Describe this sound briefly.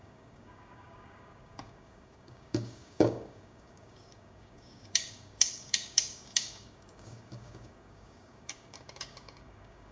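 Scattered clicks, taps and light knocks of small hand tools and plastic parts as a dimmer switch is fitted into an old plastic camera body.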